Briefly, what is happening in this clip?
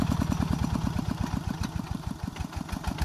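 Bulldozer's diesel engine running with a rapid, even chugging beat. Its sound and loudness shift several times between a steadier drone and harder pulsing.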